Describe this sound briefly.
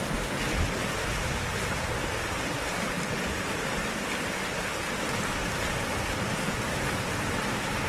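Several fountain jets splashing steadily into a stone basin: a constant, even rush of falling water.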